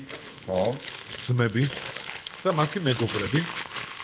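Brown paper wrapper crinkling and rustling as it is handled and unfolded from around food, between stretches of men's talk.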